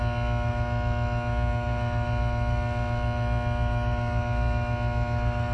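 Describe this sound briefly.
A steady electrical hum or buzz with many overtones.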